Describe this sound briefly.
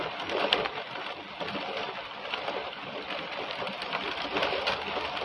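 Heavy rain pouring steadily through conifer trees, a dense hiss of countless drops striking needles and the ground.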